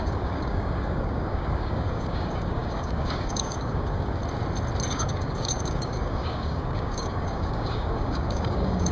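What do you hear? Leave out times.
Two dogs play-fighting, collar tags jingling in scattered faint clicks over a steady low rumble.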